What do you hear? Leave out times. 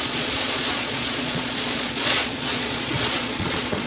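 Kitchen tap running in a steady hissing stream, most likely filling a pot with cold water for simmering daikon.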